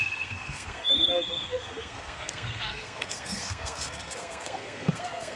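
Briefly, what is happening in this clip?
Voices chatting in the background.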